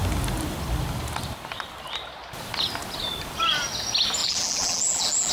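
Songbirds calling: scattered short chirps and a couple of quick falling notes, then a run of high, rapid repeated notes in the last second and a half, over a low background rumble that stops about one and a half seconds in.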